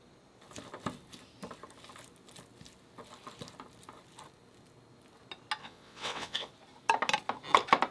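Chopsticks tossing dressed shredded cabbage in a glass bowl: soft rustles and light clicks against the glass. In the last few seconds come louder clinks and taps of glassware, as a small glass storage container is handled.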